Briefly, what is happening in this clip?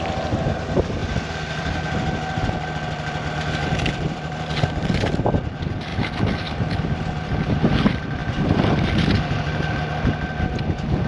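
Strong gusting wind rumbling on the microphone, with a steady engine hum underneath. Now and then come short scrapes and knocks as an ice scoop clears slush from an ice-fishing hole.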